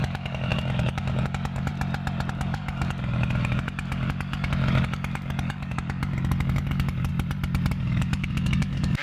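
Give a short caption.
Stihl MS 881 Magnum, a 121.6 cc two-stroke chainsaw, idling steadily during break-in of the new saw.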